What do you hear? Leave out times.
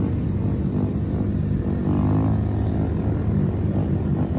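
Mini bike engines running and revving past, their pitch rising and falling as the riders pull wheelies.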